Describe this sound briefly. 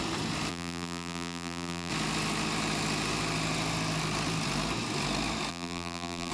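Sonalika DI 55 tractor's diesel engine running steadily under heavy load in two-wheel drive as it pulls a 20-disc harrow, its rear wheels spinning and digging into the soil.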